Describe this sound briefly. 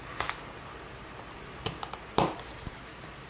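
Plastic LEGO bricks clicking and snapping as they are pressed together and picked through: sharp clicks at irregular intervals, some louder than others, over a low steady hum.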